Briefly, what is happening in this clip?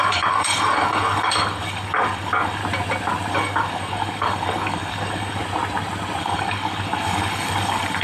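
Elephant yam slices deep-frying in a pot of hot oil, the oil bubbling with a steady hiss. A few sharp clicks break through.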